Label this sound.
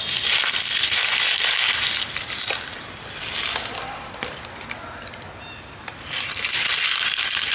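dry leaves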